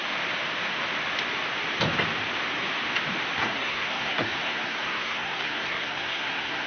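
Steady rushing hiss throughout. A few light knocks and clicks come between about one and four seconds in, from the open refrigerator's plastic shelves and drawer being handled.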